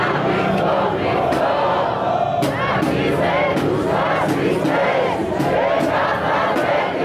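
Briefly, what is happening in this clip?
A marching protest crowd chanting slogans together.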